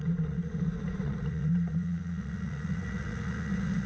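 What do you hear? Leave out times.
Pusher engine and propeller of a flying boat running steadily as it skims across the water.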